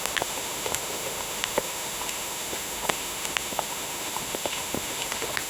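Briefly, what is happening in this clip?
Rain pattering lightly.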